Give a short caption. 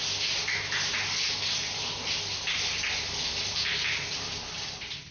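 Water running from a tap, splashing unevenly.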